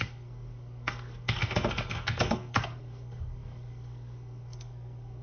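Typing on a computer keyboard: a couple of single keystrokes, then a quick run of keystrokes from about one to two and a half seconds in, over a faint steady low hum.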